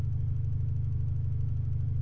Mont-Saint-Guibert, Belgique - The dump
This is the biggest dump of Belgium. A factory is using gas coming from the garbages in aim to produce electricity. Recording of the boiler.